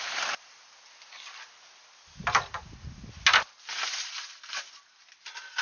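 Dry leaves rustling and crackling as they are scooped by hand into a plastic bucket, with a couple of sharp knocks, then a hand broom brushing across the dirt.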